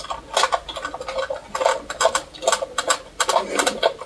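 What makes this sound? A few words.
plastic toy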